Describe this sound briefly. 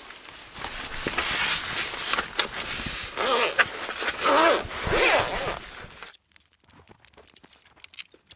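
Rustling fabric and clinks of thin metal poles as a folding camp chair is taken from its carry bag and put together by hand. Louder handling comes in the first part.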